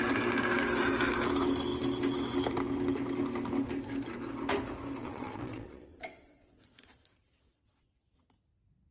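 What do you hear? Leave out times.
Drill press running as its twist bit cuts a hole through steel plate, a steady motor hum.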